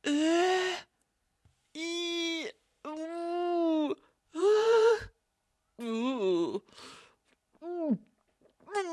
AS092866 disdain
voice of user AS092866
aversion, contempt, despite, despitefulness, disdain, disgust, female, loathing, voice, woman, wordless